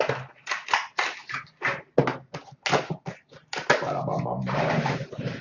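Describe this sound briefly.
Cardboard box and card packaging being handled and opened at a counter: a run of short, irregular rustles and crinkles.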